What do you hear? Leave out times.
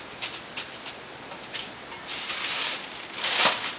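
A metal tube rolled and knocked against a stainless steel pan while flattening peanut and pumpkin-seed brittle under a paper sheet: a series of clicks and clacks.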